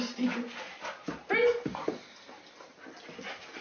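Dog whining in three short, high notes, then a louder yelp about one and a half seconds in.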